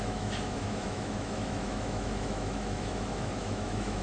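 Steady low mechanical hum of commercial kitchen machinery, with a couple of faint light clicks near the start.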